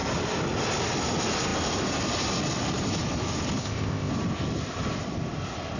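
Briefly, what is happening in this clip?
Boeing 757 jet airliner on final approach, its twin jet engines whining and rumbling as it comes in low.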